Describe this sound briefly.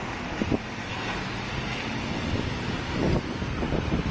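Engine and road noise of a moving car, with wind on the microphone and a few short knocks.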